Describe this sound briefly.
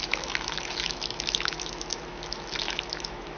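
Water running steadily, a continuous rush with small crackling ticks through it.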